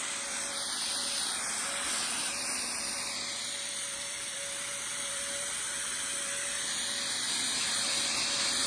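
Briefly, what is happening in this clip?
Electric fogger's motor running steadily with a high, hissing whine as it puts out disinfecting mist.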